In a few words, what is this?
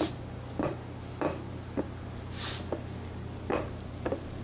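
kitchen utensils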